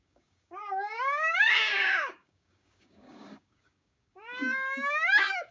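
Domestic cat giving two long, drawn-out meows, each rising in pitch and lasting about a second and a half, with a short breathy sound between them.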